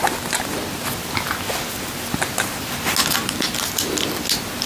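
Small clicks and ticks of Beyblade parts being handled and fitted back together into one top, with a run of sharper clicks about three to four and a half seconds in.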